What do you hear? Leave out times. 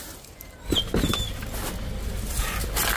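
Dry straw being chopped with a hand blade on a wooden board: a run of irregular chops and rustles.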